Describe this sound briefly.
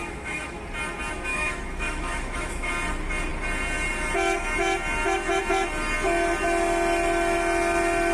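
Coaches passing in slow traffic with steady engine and road noise.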